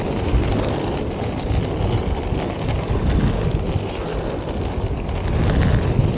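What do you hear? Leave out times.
Inline skate wheels rolling steadily over an asphalt path, with wind buffeting the microphone as an uneven low rumble throughout.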